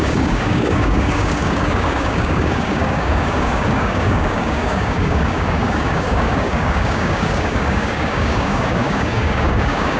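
Wind buffeting the microphone of a camera on a moving bicycle: a steady low rush with no breaks.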